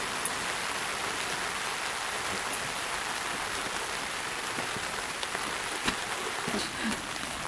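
Steady rain falling on the tent fabric, an even hiss, with a few faint clicks.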